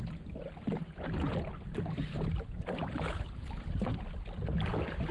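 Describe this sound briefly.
Small waves slapping and splashing against a jet ski's hull, with wind buffeting the microphone and frequent short, irregular knocks.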